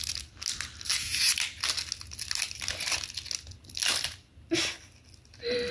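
Foil wrapper of a Pokémon card booster pack being torn open and crinkled by hand: a quick run of sharp tearing and crackling, loudest a little before four seconds in, then quieter.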